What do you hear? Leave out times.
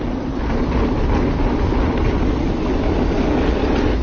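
Mountain bike ridden along a trail, heard from a helmet- or body-mounted action camera.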